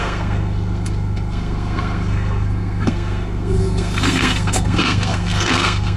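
A man swallowing and chewing salsa drunk straight from a jar, with a few short soft mouth and jar-handling noises from about four seconds in, over a steady low hum.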